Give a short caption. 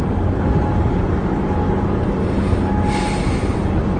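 Steady low rumble of a large container ship under way close by as it enters harbour.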